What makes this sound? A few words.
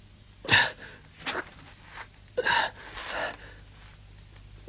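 breathing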